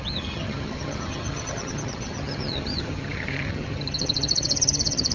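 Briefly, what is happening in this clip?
Caged canaries chirping in short, high calls scattered through.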